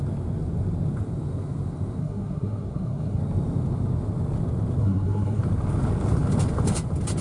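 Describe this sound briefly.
Car driving slowly along a narrow forest road, heard from inside the cabin: a low, steady rumble of engine and tyres with scattered sharp clicks.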